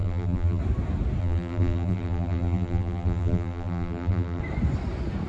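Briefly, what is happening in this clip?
New York City subway train on the L line approaching along the track, its wheels on the rails making a steady low rumble.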